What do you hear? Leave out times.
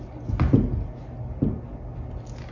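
Miniature schnauzer puppies scuffling and wrestling on a tile floor: scattered, irregular soft thumps, scrabbles and clicks, with a faint steady hum underneath.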